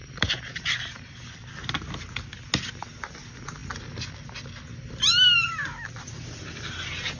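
A kitten gives one high-pitched mew about five seconds in, rising then falling in pitch, with a couple of faint knocks earlier on.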